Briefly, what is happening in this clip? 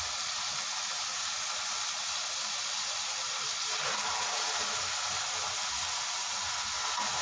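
Keema and okra sizzling steadily in an aluminium pot on the stove.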